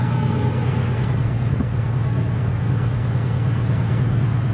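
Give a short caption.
Steady drone of a boat's engine running, heard on board.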